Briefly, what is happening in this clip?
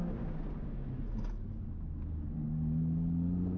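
Toyota GR Corolla's turbocharged 1.6-litre three-cylinder engine, heard from inside the cabin under hard driving. Its revs climb in three long pulls and drop away in between as the throttle is lifted.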